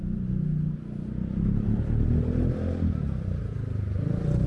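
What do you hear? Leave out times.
A motor vehicle's engine running close by on the street.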